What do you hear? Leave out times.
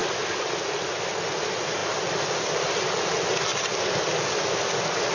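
River water rushing through a rapid.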